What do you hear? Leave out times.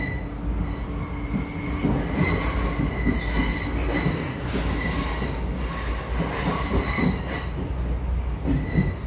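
Inside a DART 8510 class electric train.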